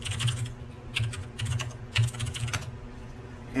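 Typing on a computer keyboard: a run of irregularly spaced keystrokes as a short command is entered.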